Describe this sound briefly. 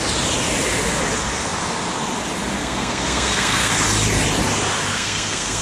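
Cars driving past on a rain-soaked street, their tyres hissing through the water on the asphalt.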